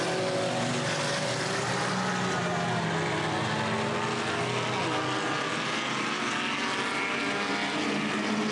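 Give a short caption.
Several hornet-class compact race cars running at speed around a short oval, their engine pitches rising and falling as they go round.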